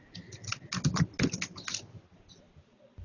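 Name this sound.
clicks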